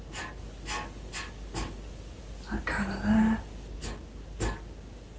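Pastel pencil scratching in short, quick strokes across pastel paper, a faint stroke every half second or so. About halfway through there is a brief, soft voice sound.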